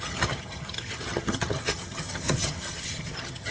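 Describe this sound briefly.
Cardboard box and loose junk being handled in a pickup truck bed.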